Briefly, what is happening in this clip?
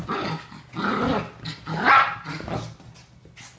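Small chihuahua barking frantically.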